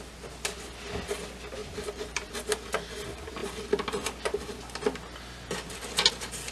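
Screwdriver working small screws out of a Zenith B600 Trans-Oceanic radio's front panel: light, scattered clicks and scratches.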